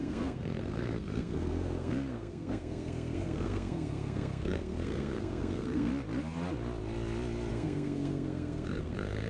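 Yamaha YFZ450R quad's single-cylinder four-stroke engine being ridden hard, its revs climbing and dropping again and again, with a few sharp knocks from the machine over the ground. The engine is new and being broken in.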